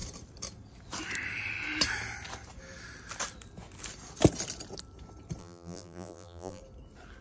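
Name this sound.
hammer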